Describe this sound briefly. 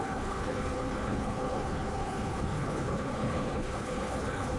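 Car ferry's machinery running with a steady hum of several held tones, mixed with wind noise on the microphone.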